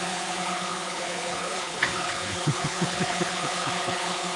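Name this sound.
drone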